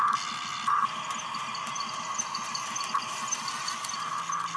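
Small electric gear motors of a toy RC excavator whirring as the arm and bucket work. The whir comes in two short louder spurts about a quarter and a second in, then runs on more weakly.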